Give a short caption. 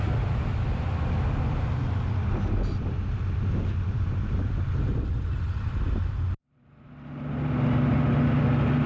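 Oliver farm tractor's diesel engine running steadily as the tractor drives.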